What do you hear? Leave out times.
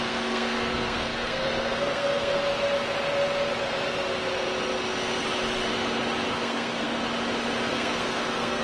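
Airbus A350-900 airliner's Rolls-Royce Trent XWB turbofans on final approach, through touchdown and the landing roll.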